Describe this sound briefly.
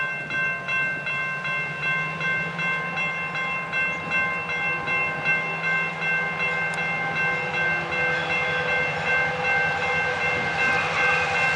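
EMD GP9 diesel locomotives approaching, their engines growing steadily louder. A bell rings at a steady beat throughout, and the horn sounds as the train draws near.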